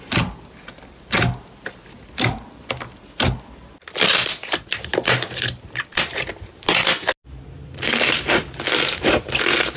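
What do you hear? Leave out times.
Slime being pressed and squeezed by hand.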